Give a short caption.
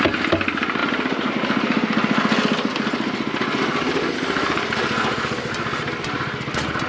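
Cement mixer running steadily.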